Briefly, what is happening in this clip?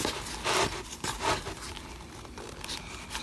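Metal spoon pressing into and crunching chunks of cornstarch in a foil pan.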